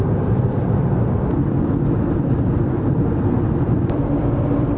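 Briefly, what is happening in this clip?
Car driving at highway speed, heard from inside the cabin.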